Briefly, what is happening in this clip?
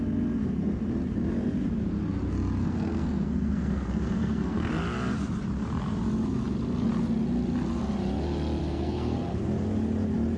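ATV engine running steadily, heard close up from on board, its pitch rising and falling as the throttle is worked.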